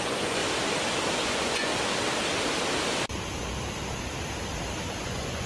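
Steady rushing noise of a mountain valley stream. About three seconds in it cuts off for an instant and carries on slightly quieter and duller.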